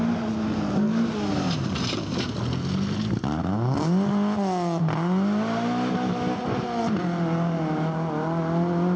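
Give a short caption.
Club rally cars driving a stage one after another, engines revving hard and falling away again and again through gear changes and lifts, with tyres skidding and squealing in the turns.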